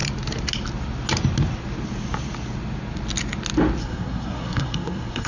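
Scattered sharp metallic clicks and taps, about eight of them at uneven intervals, the loudest near the end, as a metal tool works on an American 1205 padlock to take it apart.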